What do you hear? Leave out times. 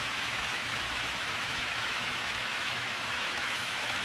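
HO scale model trains rolling along the track: a steady, even rattling hiss of small metal wheels on rail, with a faint low motor hum beneath it.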